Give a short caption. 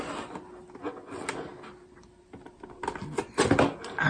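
Cardboard toy packaging being handled and opened: scattered taps, knocks and scraping rustles of the box and its flaps, with short quiet gaps between them.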